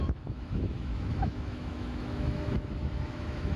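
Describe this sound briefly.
Wind buffeting the microphone as a heavy, uneven low rumble, with a faint steady hum underneath.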